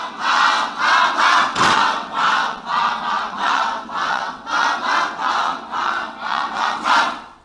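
A group of young voices chanting in unison, in a steady rhythm of about two shouts a second, fading out near the end.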